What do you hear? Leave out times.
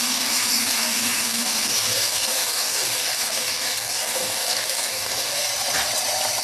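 Kitchen tap running into a plastic tub, the stream of water splashing as the tub fills.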